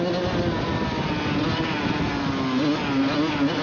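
Kawasaki KX100 two-stroke dirt bike engine running under throttle while being ridden. The pitch eases down through the first couple of seconds, then wavers up and down with throttle changes near the end.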